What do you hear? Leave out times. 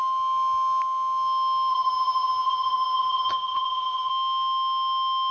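NOAA Weather Radio's 1050 Hz warning alarm tone, one long unbroken beep through a handheld scanner's small speaker. It signals that a warning broadcast, here a tornado warning, is about to follow.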